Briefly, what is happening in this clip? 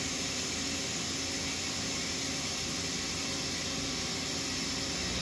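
Mazak CNC mill-turn machine milling a hex with an end mill under flood coolant: steady spindle and cutting hum with a steady whine and coolant spray hiss.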